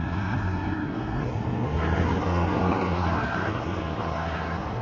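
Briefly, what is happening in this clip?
Wind rushing over the microphone of a moving e-bike.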